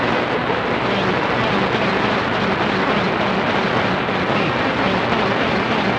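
CB radio receiver on channel 6 (27.025 MHz) giving out a steady rush of static hiss, with no clear voice coming through.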